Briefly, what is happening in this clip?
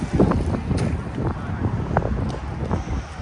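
Wind buffeting a phone's microphone outdoors: an uneven low rumble that rises and falls throughout, with a few brief, faint voice fragments.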